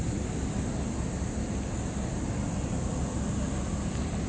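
Coach buses' diesel engines running close by as they move off, a steady low rumble, with a steady high hiss over it.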